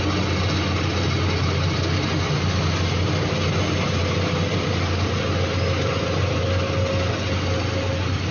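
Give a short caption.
Komatsu hydraulic excavator's diesel engine running steadily while the machine lifts a bucket of canal sediment and swings it toward the bank.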